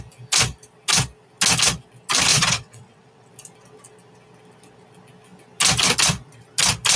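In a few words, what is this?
typewriter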